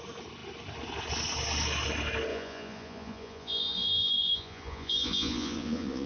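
Highway traffic passing close by. A vehicle sweeps past with a rush of road noise, then a high-pitched horn sounds twice, once for about a second and once briefly. A loaded truck's engine drone goes by near the end.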